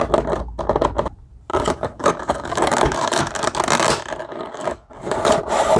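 An action figure is pressed down into its thin clear plastic packaging tray and the cardboard box is handled. Irregular scraping and rustling of plastic and cardboard comes in bursts, with short pauses about a second in and near the end.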